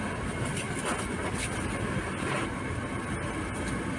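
Steady low vehicle rumble heard inside a car, with a few faint clicks.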